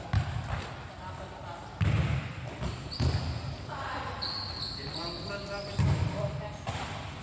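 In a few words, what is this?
ball kick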